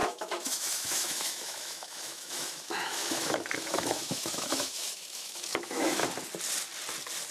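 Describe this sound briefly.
Packaging being handled: plastic wrap crinkling while foam packing inserts and cardboard rub and scrape, as a boxed pump is unpacked by hand. The sound is an irregular run of crackles and rustles.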